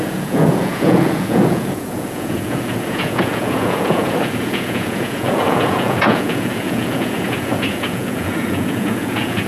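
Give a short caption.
A passenger train departing.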